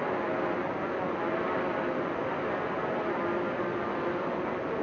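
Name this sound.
drone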